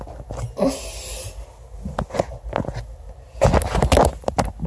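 Handling noise from a phone being moved about: scattered knocks and rubs, a short hiss about half a second in, and a loud cluster of knocks about three and a half seconds in.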